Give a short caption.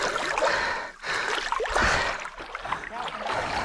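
Rushing, splashing river water close to the microphone.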